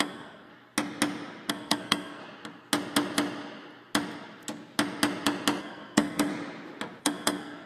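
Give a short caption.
Paintless dent repair tap-down: a plastic tap-down tool on a Toyota 4Runner's hood is struck with a small hammer in quick clusters of light taps, knocking down the last high spots.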